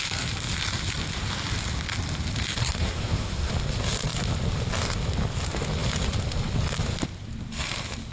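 Open wood campfire crackling, with sharp pops scattered through; it drops quieter about six and a half seconds in.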